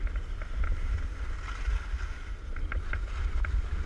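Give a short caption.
Wind buffeting the microphone of a GoPro carried by a skier moving downhill, a heavy rumble, with the scraping and chatter of skis carving over snow on top.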